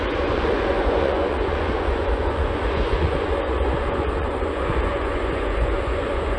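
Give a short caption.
Boeing 747 freighter's jet engines during landing.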